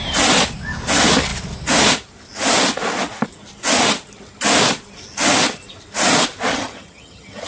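Rhythmic swishing strokes of hand work, about three every two seconds. They stop about six and a half seconds in, with one faint last swish after.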